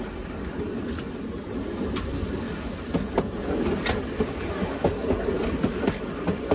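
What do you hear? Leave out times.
Steam-hauled heritage passenger train running, heard from aboard its coaches: a steady rumble with irregular clicks and clacks of the wheels over rail joints.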